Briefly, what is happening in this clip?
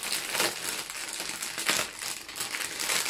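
Plastic packaging crinkling as hands unroll and handle a strip of small resealable bags of diamond-painting drills in a clear plastic bag: continuous irregular crinkling and rustling.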